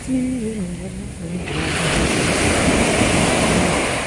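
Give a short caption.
Ocean surf.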